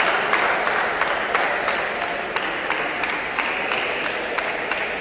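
Spectators applauding, a dense patter of many hands with single claps standing out; it gradually eases off.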